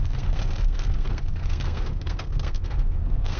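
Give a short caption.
Car driving on a wet road, heard from inside the cabin.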